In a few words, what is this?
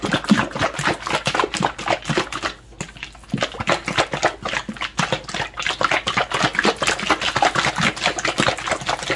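bottle shaking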